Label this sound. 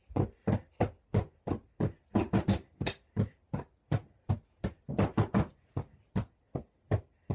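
drumsticks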